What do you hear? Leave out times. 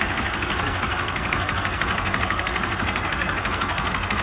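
An engine running steadily.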